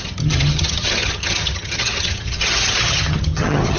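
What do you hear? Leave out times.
Plastic cake-mix bag crinkling as powdered chocolate cake mix is shaken out of it into a glass bowl and the empty bag is handled and crumpled.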